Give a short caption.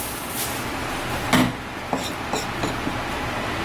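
Kitchen knife chopping through a fish fillet onto a plastic cutting board: about six firm chops at uneven spacing.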